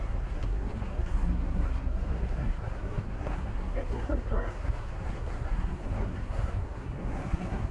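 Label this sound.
wind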